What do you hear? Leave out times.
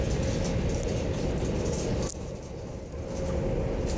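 A high-speed train running at speed, heard from inside the passenger cabin: a steady rumble with a constant hum.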